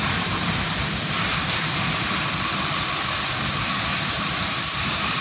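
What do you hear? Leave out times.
A bus running at low speed as it pulls into a bay.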